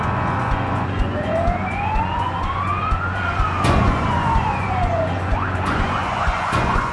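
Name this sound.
siren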